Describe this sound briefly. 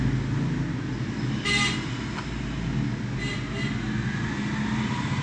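Steady low rumble of road traffic.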